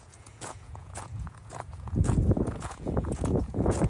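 Footsteps crunching on a gravel trail: light, separate steps about twice a second at first, then loud, close crunching from about halfway through.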